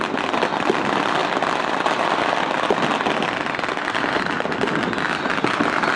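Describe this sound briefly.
Strings of firecrackers set off aboard fishing boats, crackling continuously without a break.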